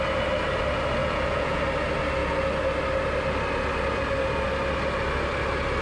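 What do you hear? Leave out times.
Truck's rear wheels, driveline and chassis dyno rollers coasting down in neutral, a whine that falls slowly in pitch, over the steady idle of the first-generation Cummins diesel. This is a parasitic-loss coast-down run.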